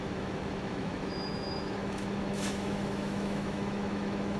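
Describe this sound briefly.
Scania K280UB bus's diesel engine and drivetrain running at a steady note under way, with road noise, heard from inside the passenger cabin.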